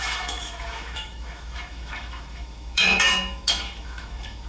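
Soaked split peas poured from a stainless steel bowl slide and splash into a pot of water. A little past two and a half seconds in, metal strikes metal with a sharp, ringing clink, followed by a lighter clink just after, as the spoon scrapes out the bowl.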